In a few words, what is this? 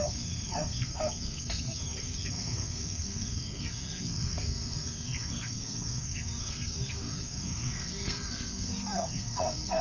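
turkey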